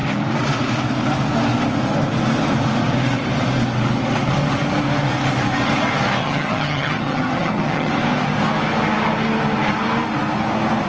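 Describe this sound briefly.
A pack of banger-racing cars running hard around the track, several engines at once revving up and down without a break.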